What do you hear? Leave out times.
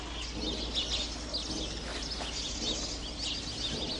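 Several birds chirping and singing in quick rising and falling whistled calls over a steady low background rumble.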